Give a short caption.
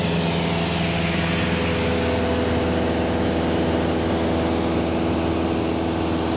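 Cessna light aircraft's piston engine and propeller droning steadily in cruise flight, heard from inside the cabin.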